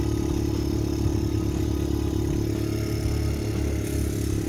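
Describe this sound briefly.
Honda quad bike (ATV) engine running steadily under way across soft sand, heard from the rider's own seat, with a deep rumble and a steady drone.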